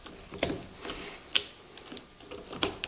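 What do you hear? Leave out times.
A handful of faint, separate clicks and light knocks as a right-angle attachment is fitted onto the head of a cordless drill whose chuck has been removed.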